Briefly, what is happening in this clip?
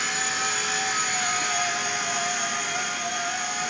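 Blade mSR micro RC helicopter in flight, its main rotor spinning trimmed carbon-fibre blades: a steady electric whine and rotor whir whose pitch wavers gently as the throttle is worked.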